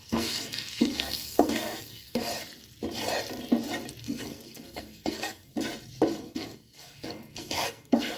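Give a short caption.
Slotted wooden spatula stirring and scraping ground spices and anardana around a non-stick frying pan in a little oil, lightly roasting them.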